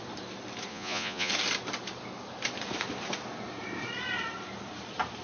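Ragdoll kittens at play: scattered scratching, rustling and light clicks of claws and paws on a fabric play cube and cardboard tubes, with a single short kitten meow that rises and falls about three and a half seconds in.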